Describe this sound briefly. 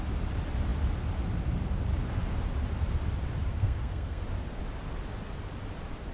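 Low, steady rumble and hiss of a large Freshwater-class diesel ferry manoeuvring onto its wharf, propellers churning the water, mixed with wind rumbling on the microphone.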